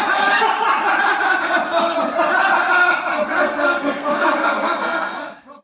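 Men laughing together, a long unbroken stretch of laughter that stops about five and a half seconds in.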